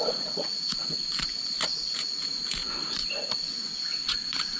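Hoof knife paring the dead sole of an elephant's foot around an abscess, heard as irregular short sharp snicks a few times a second. A steady high insect drone runs underneath.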